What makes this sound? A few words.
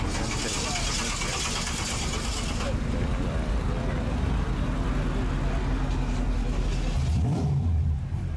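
car engine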